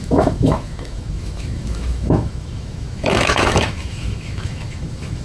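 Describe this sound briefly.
A tarot deck being shuffled and handled by hand: short papery rustles and slaps of cards.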